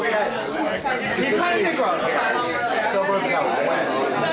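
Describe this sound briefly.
Many people talking over one another in a crowded room: steady party chatter, with no single voice standing out.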